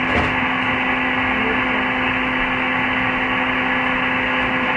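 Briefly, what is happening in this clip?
Steady static hiss from a two-way radio's speaker on an open channel, cut off above the voice band, with a steady hum under it and a few faint clicks.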